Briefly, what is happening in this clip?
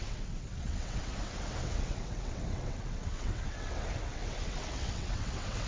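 Sea waves washing up onto a beach of rhodolith gravel.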